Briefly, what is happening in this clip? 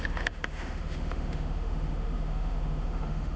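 Jaguar X-Type's 3.0-litre V6 engine running steadily at idle, heard from inside the cabin, with a low, evenly pulsing hum.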